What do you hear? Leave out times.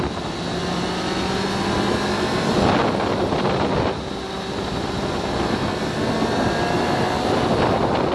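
Kawasaki Z750R's inline-four engine running at speed on a track, its pitch rising several times as it pulls through the gears and dropping as the throttle closes. Heavy wind rush on the microphone runs under it.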